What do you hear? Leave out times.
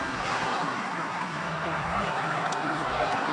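Road traffic going by: a steady rushing noise of a passing vehicle that swells slightly and eases off, with a few faint ticks.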